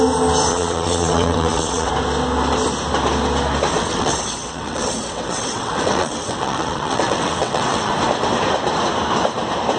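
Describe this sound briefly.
An Indian Railways WDP4D diesel locomotive (EMD two-stroke engine) and its express train running through a station at speed without stopping: the last of a horn blast dropping in pitch as the locomotive passes.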